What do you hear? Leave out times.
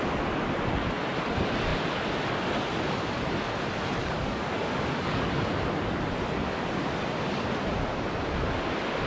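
Whitewater rapids of a rocky river, a loud steady rush of water heard from a kayak running through them, with some wind on the microphone.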